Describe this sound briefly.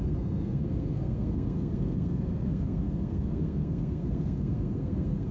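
Steady low rumble of an Airbus A320's jet engines and airflow heard inside the passenger cabin during the climb after takeoff.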